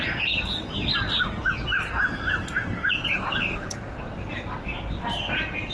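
Outdoor birdsong: several birds chirping and calling, with a run of about nine quick, evenly spaced notes, about four a second, in the middle.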